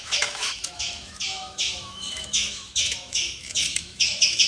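A bird calling in a rapid run of short, high, raspy chirps, about three a second, quickening near the end. A sharp click sounds right at the start.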